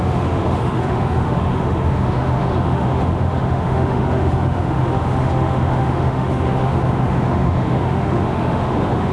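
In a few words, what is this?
car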